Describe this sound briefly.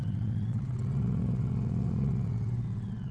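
2023 Indian Pursuit Elite's V-twin engine running at low speed as the bike is ridden through slow, tight turns.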